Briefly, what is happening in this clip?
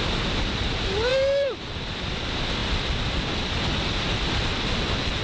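Steady rush of wind noise over the microphone of a motorcycle riding at highway speed, drowning out the engine.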